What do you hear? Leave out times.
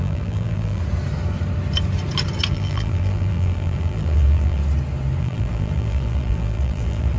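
Jandy LRZ pool heater running with a steady low hum while its igniter glows.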